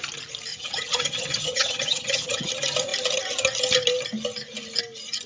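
Hand wire whisk beating eggs into warm milk in an enamel saucepan: a fast, continuous clatter of the wires against the pot with liquid sloshing.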